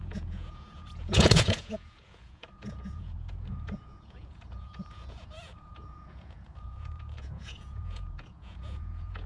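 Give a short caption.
A 700cc two-stroke dirt bike being kicked over without starting.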